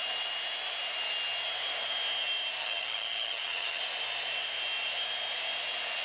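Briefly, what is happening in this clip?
Ridgid 700 power drive's electric motor running steadily with a high whine while a can of foaming cutting oil is sprayed into its die head.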